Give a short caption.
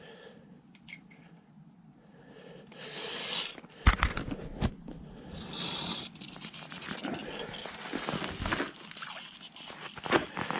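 Crunching and scraping of snow and slush ice at an ice-fishing hole, with a few sharp knocks, as a hooked bass is brought up through the hole.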